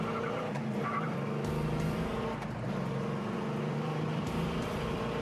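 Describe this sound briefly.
1970 Pontiac GTO's 455 cubic-inch V8 with four-barrel carburettor running under load, heard from inside the cabin.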